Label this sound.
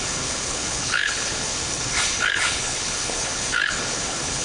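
animal call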